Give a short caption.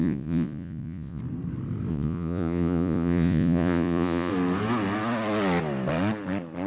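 Pro Circuit Kawasaki KX250F single-cylinder four-stroke motocross bike racing on a dirt track. The engine revs up and drops back over and over as the rider shifts and rolls off for turns and jumps, with dirt being thrown from the rear tyre.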